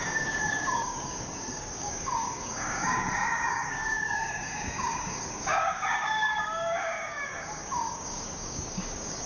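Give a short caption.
Roosters crowing again and again, their calls at times overlapping, with a steady high-pitched drone underneath.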